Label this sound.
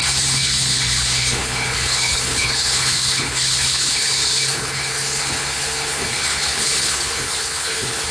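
steam locomotive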